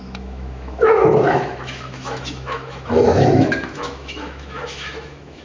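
Golden retriever barking: two loud barks about two seconds apart, with a few softer ones between them.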